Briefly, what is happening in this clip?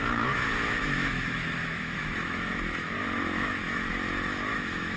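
Dirt bike engine heard from on board the bike.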